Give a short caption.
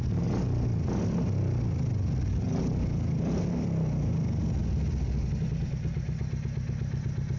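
Royal Enfield Classic 350's single-cylinder engine running through an aftermarket Dolphin silencer, blipped with the throttle several times.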